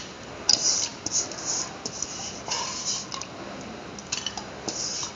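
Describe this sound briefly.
Soaked red lentils being pushed around by hand in a stainless steel pressure cooker pot: faint, scattered clicks and short scratchy rustles.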